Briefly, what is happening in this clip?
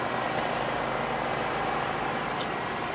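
Distant freight-train diesel locomotives drifting slowly in toward a stop signal, heard as a faint low running sound under a steady hiss.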